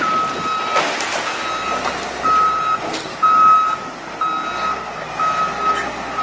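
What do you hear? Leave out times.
Wheel loader's engine running while it breaks down a masonry wall, with a few knocks of falling block.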